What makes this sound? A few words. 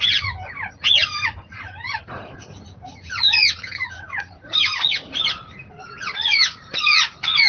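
parakeet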